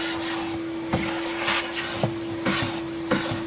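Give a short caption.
Shop vac running steadily and sucking up sheetrock dust and chips, with ticks and rattles of debris going up the hose.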